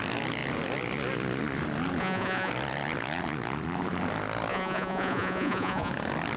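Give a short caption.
Motocross motorcycle engines revving hard, their pitch rising and falling continuously as the bikes climb ruts and take jumps.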